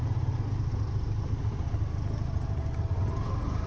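Motorcycle engine running steadily, with a strong low rumble; a faint higher tone joins about three seconds in.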